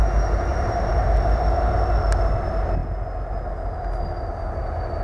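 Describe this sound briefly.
Slow freight train of empty tank cars rolling by, with a steady low rumble from the Norfolk Southern EMD SD70ACe diesel locomotive shoving at the rear.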